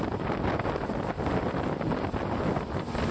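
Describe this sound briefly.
SJX 2470 jet boat running under way, its engine drone heard from inside the cabin over a steady rush of noise.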